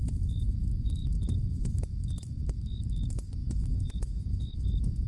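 Night forest ambience: crickets chirping in short, irregular bursts over a steady high trill, with scattered sharp crackles like a campfire and a continuous low rumble.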